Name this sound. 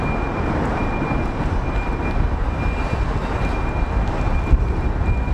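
railcar mover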